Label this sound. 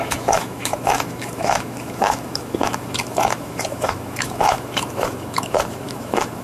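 chewing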